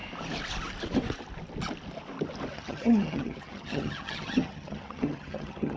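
Choppy water sloshing and slapping against a plastic fishing kayak's hull as it moves, with wind buffeting the microphone. Short uneven knocks and splashes throughout, the loudest about two and a half seconds in.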